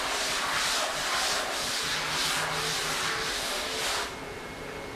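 Chalkboard duster rubbed back and forth across a chalkboard, wiping off chalk in about two strokes a second, stopping about four seconds in.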